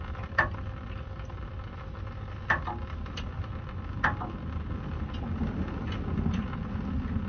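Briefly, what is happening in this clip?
Scattered sharp metallic clicks and clinks of hand tools removing a small metal plate near the fuel filter under the truck, over a steady low rumble.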